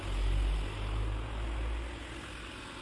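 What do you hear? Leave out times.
Single-disc rotary scrubber running steadily, its brush scrubbing a rug through soapy shampoo lather, giving a continuous motor hum with a wet swishing hiss.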